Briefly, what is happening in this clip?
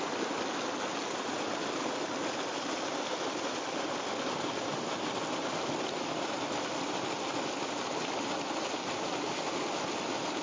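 Steady rushing of flowing water from a spring and its stream pouring over rocks.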